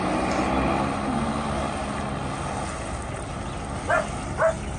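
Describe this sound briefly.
Small harbour water taxi's engine running steadily as the boat motors in toward the dock, growing a little louder as it nears.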